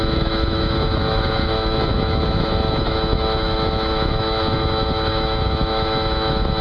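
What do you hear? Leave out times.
RC model boat's motor whining steadily, heard from on board over a constant hiss.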